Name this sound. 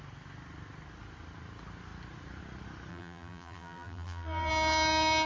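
train horn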